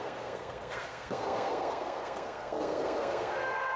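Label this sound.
tennis ball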